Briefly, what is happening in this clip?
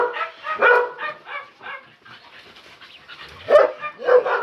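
Dogs barking in short, loud, repeated barks during rough play.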